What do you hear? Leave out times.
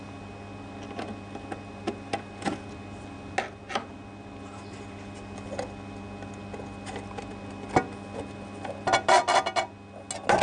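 An old Ferranti electricity meter's case being worked open by hand: scattered clicks and scrapes of the cover being pried from its base.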